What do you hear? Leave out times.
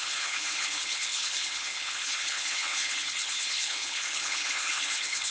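Half-inch electric drill spinning a ball-type flex hone inside a cylinder bore of a John Deere two-cylinder tractor engine.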